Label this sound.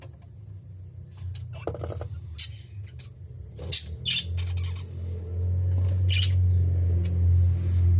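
cockatiel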